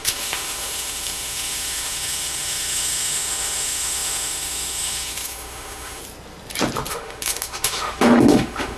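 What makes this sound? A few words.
fidget spinner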